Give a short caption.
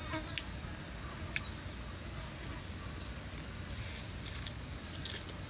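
Steady high-pitched drone of forest insects.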